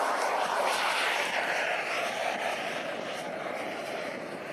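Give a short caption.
Twin jet engines of a radio-controlled A-10 Warthog model at full power for takeoff, a loud rushing whine that fades and drops slightly in pitch as the model climbs away.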